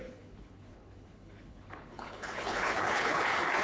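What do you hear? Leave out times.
Snooker audience applauding in the arena.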